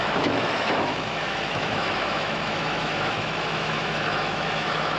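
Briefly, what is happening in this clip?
John Deere 5090E tractor's four-cylinder diesel engine running under load as its front loader bucket pushes into a pile of dead tree wood, with scattered cracks and knocks from the wood.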